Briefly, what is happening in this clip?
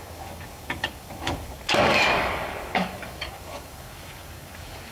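Cordless nail gun firing nails into wooden trim boards.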